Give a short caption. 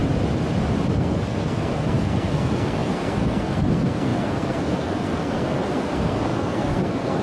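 Steady rush of the Kurobe River's flowing water.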